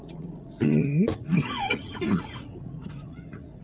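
A person coughing and clearing their throat: a few short throaty vocal sounds, between about one and two and a half seconds in.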